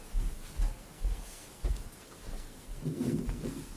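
Footsteps on a carpeted floor, a series of soft low thuds about two a second, followed by a faint low hum near the end.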